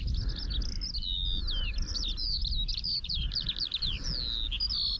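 A songbird singing a fast, unbroken run of high twittering, sliding and trilled notes, with a low rush of wind on the microphone beneath it.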